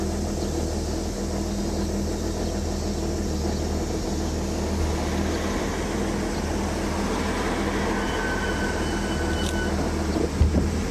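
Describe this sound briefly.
BMW E36 M3's straight-six engine running at a steady speed under way, with tyre and road noise, heard from inside the cabin.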